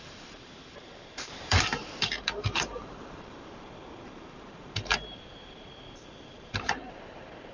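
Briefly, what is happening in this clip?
Computer keyboard keys tapped in short clusters of sharp clicks.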